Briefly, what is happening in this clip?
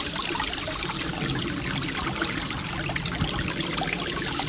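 Shallow woodland creek trickling and gurgling over rocks, with a steady high insect drone of katydids singing in the background.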